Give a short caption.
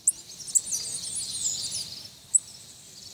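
Caged bananaquit (sibito) singing.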